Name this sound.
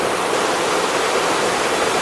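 weir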